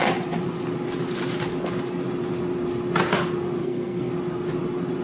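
Raw ground turkey being dropped from its package into a frying pan: two soft thuds about three seconds apart, over a steady background hum.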